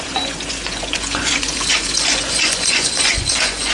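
Eggs sizzling and crackling in olive oil in a frying pan, with a hand-twisted mill grinding over the pan, a run of fine clicks that grows denser from about one and a half seconds in.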